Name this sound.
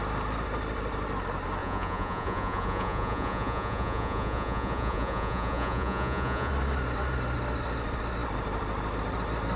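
motorcycle engine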